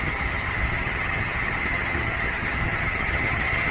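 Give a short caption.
Kia Rio's inline four-cylinder petrol engine idling steadily. It is freshly overhauled and running smoothly on two newly replaced ignition coils.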